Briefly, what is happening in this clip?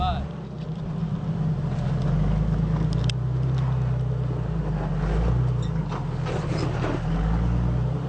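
Lifted Jeep Wrangler's engine running at low revs while rock crawling, its pitch rising and falling with the throttle. A few short knocks along the way.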